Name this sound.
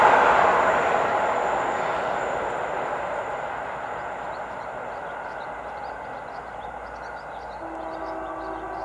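train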